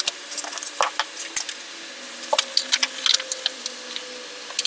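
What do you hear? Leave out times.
A paper pattern being cut with a hobby knife and handled on a cutting mat.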